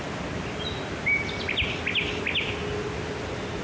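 A bird sings one short phrase about a second in: a brief flat whistle, then four quick sharp notes. Under it is faint steady background noise with a low hum.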